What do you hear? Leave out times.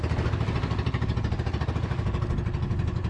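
Small fishing boat's engine running steadily, with a rapid, even beat.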